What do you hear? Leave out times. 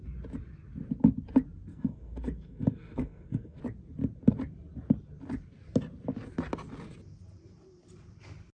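A bread stamp with metal pins pressed again and again into a round of flatbread dough on a wooden board.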